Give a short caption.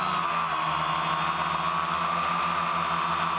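Quadcopter's electric motors and propellers running close up: a loud, steady whine whose pitch wavers and dips several times as the throttle changes.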